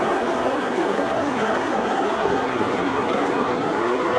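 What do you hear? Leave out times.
InterCity 125 high-speed train passing slowly.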